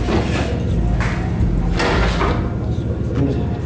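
Clunks and knocks of an aluminium heat exchanger being handled and positioned against its mounting bracket behind the front bumper, with one sharper knock about two seconds in.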